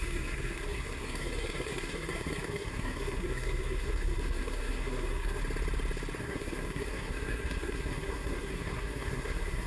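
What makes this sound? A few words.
paramotor engine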